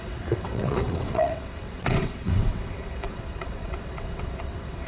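RV baggage compartment door being worked on its new slam-latch locks: one loud, sharp clunk of the door and latch about one and a half seconds in, with a few faint clicks of handling around it.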